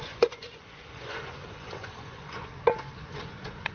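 Wooden spatula stirring chicken and curry paste in a large stainless steel pot, with a handful of sharp knocks of the spatula against the pot, the loudest about half a second in.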